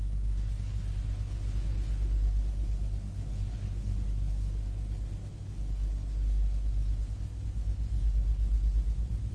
chamber cistern, wine cellar, Maribor - echo, silence, words
wine cistern from 1888, chamber size, vaulted, all covered with glass tiles